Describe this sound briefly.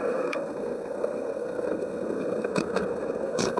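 Bicycle riding on an asphalt path, heard from a camera mounted on the bike: a steady rolling noise with scattered small clicks and rattles.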